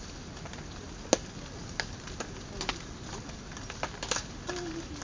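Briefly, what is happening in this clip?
Wood fire crackling.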